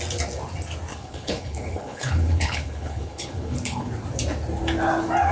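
Chewing and lip-smacking of people eating with their hands: a scatter of short, sharp mouth clicks over a low rumble. Near the end, a brief pitched call with overtones.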